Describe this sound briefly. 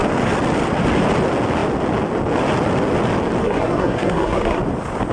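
Steady, loud wind noise on a phone's microphone carried on a moving motorcycle, with the ride's vehicle noise beneath it.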